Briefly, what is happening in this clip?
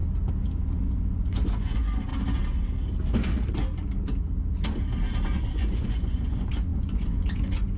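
JCB 3-tonne mini excavator's diesel engine running steadily under load, heard from inside the cab. Its hydraulics work the boom and bucket.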